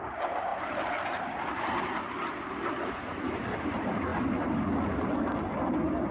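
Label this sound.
jet aircraft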